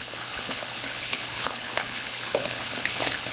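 A spoon stirring sauce-coated fried chicken wings in a stainless steel bowl, with frequent small clicks and scrapes against the metal. Behind it runs a steady crackling sizzle from a batch of wings deep-frying in hot oil.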